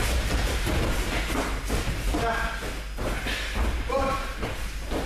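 Voices calling out in a large, echoing gym hall, mixed with bare feet shuffling and thudding on judo mats. A couple of coughs come right at the start.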